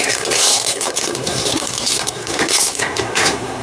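Foil wrapper of a trading card pack being torn open and crinkled by hand: a dense run of crackles that thins out and stops near the end.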